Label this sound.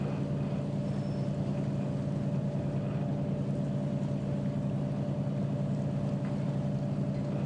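engine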